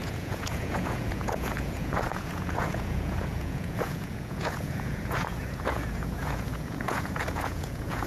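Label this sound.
footsteps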